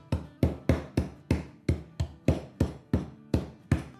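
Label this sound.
pestle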